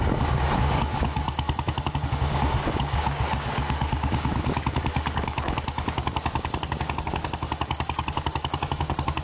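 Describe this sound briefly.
Royal Enfield single-cylinder motorcycle engine running under way, its exhaust beat a steady, rapid even pulse over road and wind noise.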